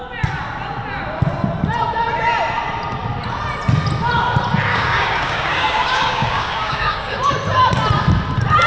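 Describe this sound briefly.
Volleyball play on a hardwood court in a large, nearly empty gym: players shouting and calling to each other, sneakers squeaking and the ball being struck.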